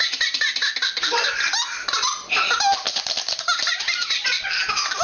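A baby belly-laughing hard in quick, repeated bursts, with a brief pause about two seconds in.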